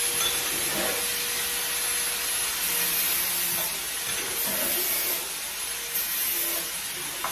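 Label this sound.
kitchen faucet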